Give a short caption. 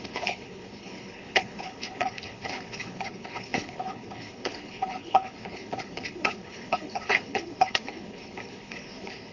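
Whole spices frying in hot oil in a nonstick pan.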